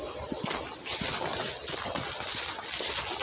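Footsteps on a dry forest trail, faint uneven crunches of leaf litter and twigs underfoot.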